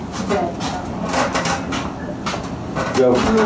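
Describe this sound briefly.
Mostly quiet room sound with low voices.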